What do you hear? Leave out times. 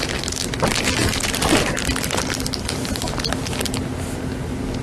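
Plastic packaging crinkling and tearing in spells as a plastic-bagged package and its foam wrap are handled and opened.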